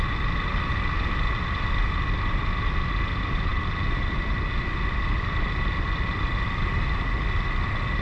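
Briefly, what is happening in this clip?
KTM 1090 Adventure motorcycle riding at a steady pace.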